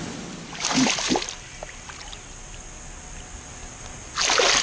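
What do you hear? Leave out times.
Short water splashes from a largemouth bass released beside a kayak.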